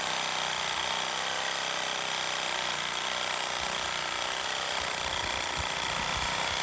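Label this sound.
reciprocating saw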